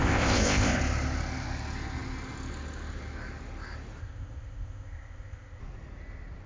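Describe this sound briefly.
A motor vehicle passing close by on a road.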